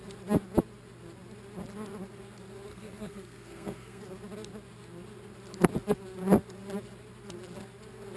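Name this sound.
wasp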